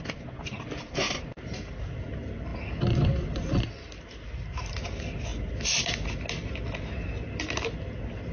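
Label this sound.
soda bottle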